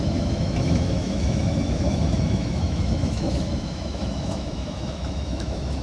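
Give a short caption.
Historic Hansa-Waggonbau tram rolling slowly over depot track and points, a steady low rumble with scattered clicks from the wheels.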